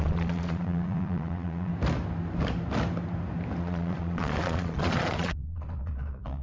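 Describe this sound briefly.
Woven plastic shopping bags rustling and crinkling in repeated sharp bursts as folded bath mats are handled and packed into them, over a steady low hum.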